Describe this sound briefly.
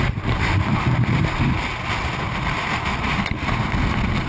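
Wind and tyre noise on a camera mounted outside a moving truck, with a low engine drone underneath and a few short knocks.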